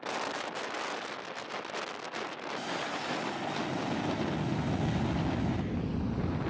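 Boeing 737's twin jet engines at high thrust at the runway end: a loud, steady rushing roar with a deep rumble that builds through the second half, the jet blast buffeting the microphone with wind.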